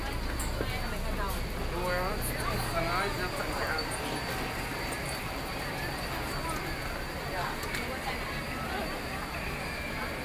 Taipei Main Station, Taiwan - soundwalk
Convert other routes at the station, Sony PCM D50 + Soundman OKM II